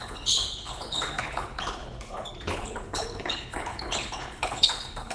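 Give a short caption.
Table tennis ball clicking off bats and table in rallies, the hits coming in quick irregular runs with short pauses between points.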